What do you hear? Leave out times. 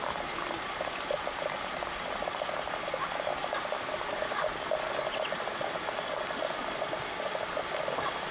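Hot water trickling from a samovar's tap into a porcelain teapot: a thin stream splashing and bubbling with a steady patter of tiny ticks.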